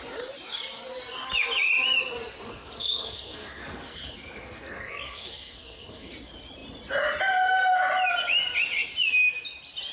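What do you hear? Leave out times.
Songbirds singing throughout in many short, high phrases.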